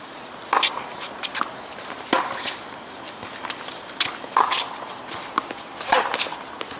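Tennis ball struck back and forth by rackets in a rally on a hard court: four sharp pops, one and a half to two seconds apart, with lighter knocks between.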